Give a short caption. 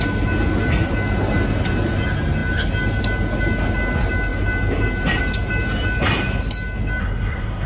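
Slow freight train rolling past: the low rumble of the diesel locomotives gives way to tank cars rolling over the rails, under a steady high squeal.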